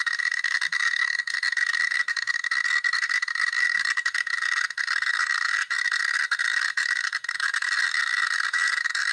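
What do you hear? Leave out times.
Geiger counter clicking so fast that the clicks run together into a steady crackling buzz. It is counting around 5,000 counts per minute from a radioactive thorium mineral (thorianite), a high radiation reading.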